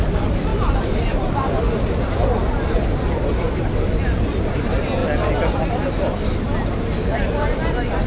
Willy-Brandt-Platz, Essen - square ambience
outside of a cafe at Willy-Brandt-Platz, near main station, Essen
(Sony PCM D50, OKM2)